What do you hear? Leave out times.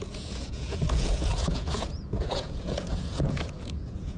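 Cardboard box being torn open by hand: packing tape ripping and cardboard flaps scraping and rustling, with a few louder sudden rips and knocks.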